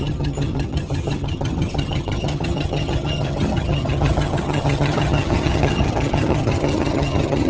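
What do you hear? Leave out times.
Tractor diesel engine running steadily with a fast, even chugging beat.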